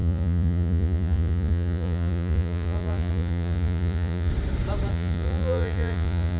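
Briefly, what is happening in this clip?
Steady low outdoor rumble.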